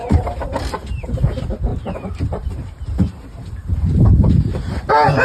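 Chickens clucking in their pens, with scattered clicks and knocks, and a louder, longer call near the end.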